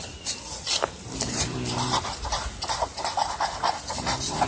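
A pen writing a word by hand on paper: faint scratching strokes, with a sharper tap about one and a half seconds in.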